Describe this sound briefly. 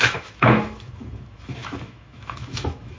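A deck of oracle cards being shuffled by hand: several bursts of crisp card flicking and rustling.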